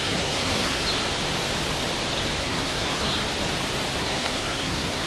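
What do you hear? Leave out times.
Steady, even hiss of outdoor background noise, with a few faint short high chirps.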